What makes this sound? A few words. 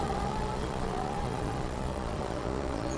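passenger train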